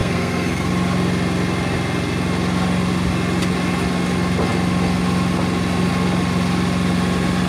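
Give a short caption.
An engine running steadily.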